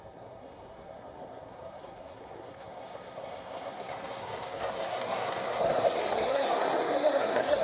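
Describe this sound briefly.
Gauge 1 garden-railway model train running on metal track, its wheels rumbling on the rails and growing louder as it approaches.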